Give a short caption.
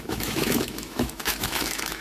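Paper packaging crinkling and rustling as it is handled, a string of small irregular crackles and rustles.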